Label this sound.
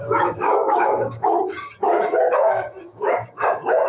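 dog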